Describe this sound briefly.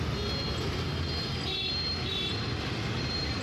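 Mixed road traffic of motorcycles, scooters and cars running across a level crossing.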